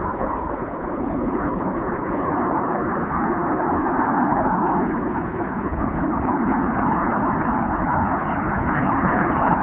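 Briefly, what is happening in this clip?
Twin jet engines of a Boeing 777 airliner on landing approach.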